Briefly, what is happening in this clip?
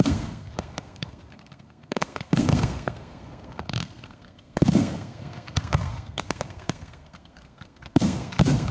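Aerial fireworks display: shells bursting one after another in quick succession, a dense run of sharp bangs and deep booms with hardly a pause.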